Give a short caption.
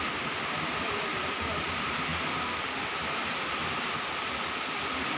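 Hailstorm: heavy rain and hail coming down hard in a steady, loud roar.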